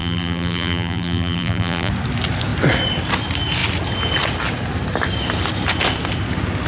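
Dry leaf litter and twigs crackling and snapping under footsteps and hands as fallen fruit is picked up off the forest floor, with a few sharper snaps in the second half. A steady high insect drone runs underneath, with short high chirps repeating.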